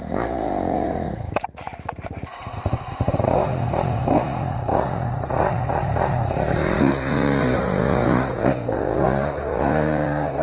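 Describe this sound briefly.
Honda CRF250F dirt bike's single-cylinder four-stroke engine, ridden on a slippery trail, with the throttle opened and closed over and over so the pitch rises and falls in quick swells.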